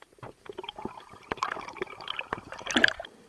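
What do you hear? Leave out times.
Muffled underwater noise picked up through a sealed camera housing as a diver moves: scattered sharp clicks and knocks.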